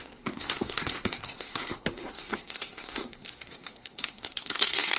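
Crinkly plastic wrapper of a trading-card cello pack being handled and worked open by hand: a rapid run of crackles and clicks, louder near the end.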